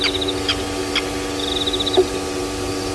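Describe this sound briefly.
A night insect calling.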